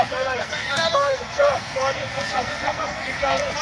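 Several distant voices of players calling and shouting to each other on the field, over a steady low background rumble.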